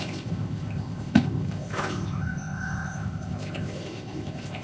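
Water poured from a plastic bowl into a stainless steel bowl of noodles, splashing and trickling, with one sharp knock about one and a half seconds in.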